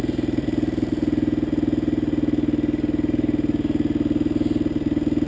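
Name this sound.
motorcycle engine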